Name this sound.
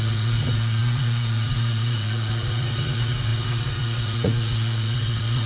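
machine hum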